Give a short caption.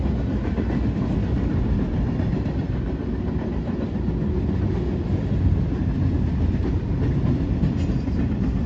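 Freight cars of a long train rolling steadily past: the rumble and clatter of steel wheels on the rails, from intermodal container flatcars and flatcars loaded with military trucks.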